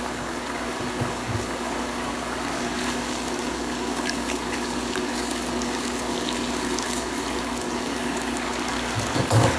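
Onion and red and green peppers sizzling steadily in oil in a frying pan, stirred with a spatula. A single short, loud knock near the end.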